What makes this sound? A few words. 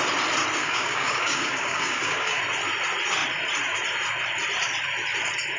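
rain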